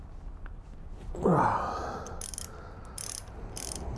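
A ratchet wrench clicking in short strokes, about two a second, as it loosens the lower fork clamp bolts. The strokes start about halfway through, after a brief gliding sound about one and a half seconds in.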